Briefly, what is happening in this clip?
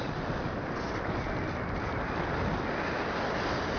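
Wind rushing over the onboard camera of a Multiplex EasyGlider Pro RC glider gliding with its motor off.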